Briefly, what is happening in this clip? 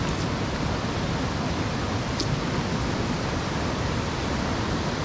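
Steady rushing of a jungle stream, an even hiss of running water that never lets up.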